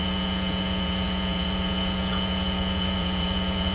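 Steady electrical hum in the recording: a low buzz with a stack of evenly spaced overtones and a thin higher whine over light hiss, holding level throughout.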